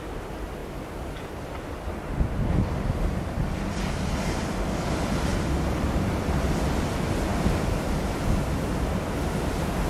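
Waves breaking on a pebble storm beach, with wind on the microphone. The surf swells about two and a half seconds in, and a brighter hiss follows from about four seconds.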